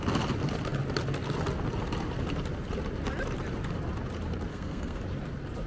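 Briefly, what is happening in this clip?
Busy city street ambience: many passers-by talking over a steady low rumble of traffic, with scattered short clicks.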